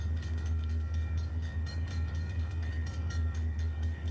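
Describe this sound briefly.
Grade-crossing bell ringing steadily over a low, steady rumble.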